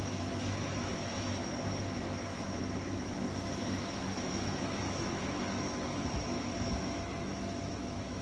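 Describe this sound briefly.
Two P-3K2 Orion turboprops taxiing, their four-engine Allison T56 turboprops running at ground idle: a steady low drone of the propellers with a high turbine whine over it.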